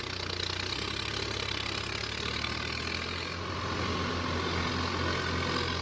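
Tractor diesel engine running steadily under load, hauling a stuck tractor out on a tow chain.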